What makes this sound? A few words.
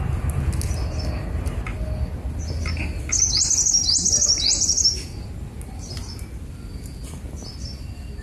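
bird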